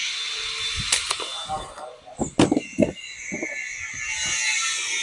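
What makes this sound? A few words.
knocks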